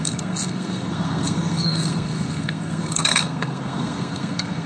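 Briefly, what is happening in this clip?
A wrench clicking and scraping on the bolts of a geoprobe monitoring-well box's metal lid as the lid is unbolted and lifted off.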